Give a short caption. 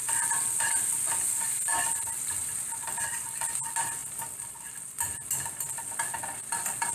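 Butter, oil and lime juice sizzling in a hot non-stick frying pan while a kitchen utensil scrapes and taps across the pan, spreading them around.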